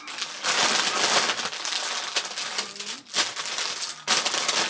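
Plastic snack packaging crinkling and rustling as it is handled, with a couple of brief pauses.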